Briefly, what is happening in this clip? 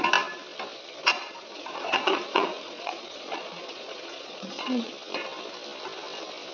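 Diced vegetables sizzling in an aluminium pot while a wooden spatula stirs them, scraping and knocking against the pot.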